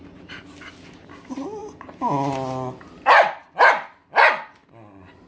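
A 13-year-old Welsh Terrier begging for food: a long, drawn-out whining moan, then three sharp barks about half a second apart, then another long moan starting near the end.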